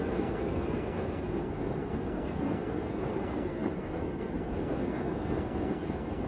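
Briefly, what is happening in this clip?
New York City subway train running on the track, a steady loud rumble with high wheel squeal that rises and fades several times.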